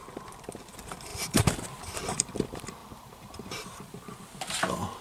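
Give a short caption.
Rustling and clicking of a plastic blister pack of ignition parts being handled.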